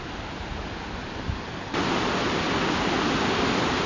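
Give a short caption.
Fast mountain torrent rushing over rocks.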